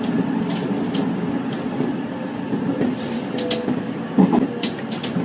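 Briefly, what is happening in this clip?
Nankai Koya Line electric commuter train running at speed, heard from inside the driver's cab: a steady low rumble of wheels on rail with scattered clicks.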